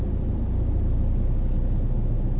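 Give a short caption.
Car pulling away from rest, heard from inside the cabin.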